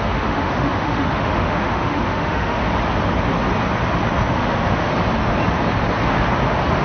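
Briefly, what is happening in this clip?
Steady noise inside a moving cable car gondola, a low rumble and hiss of the cabin running along its cable.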